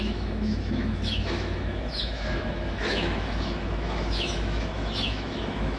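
A small bird chirping over and over, short high notes that each sweep downward, about one or two a second, over a steady low background rumble.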